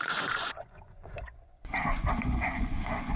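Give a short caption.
Water splashing and churning against the side of a sea kayak as a hooked tope thrashes at the surface.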